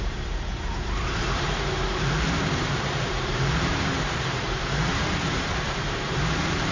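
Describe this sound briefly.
Small pickup truck's engine being started.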